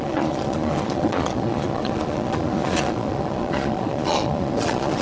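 Steady room hum with a few soft knocks and bumps, about four in all, from someone handling books on library shelving; near the end a book is pulled off a shelf.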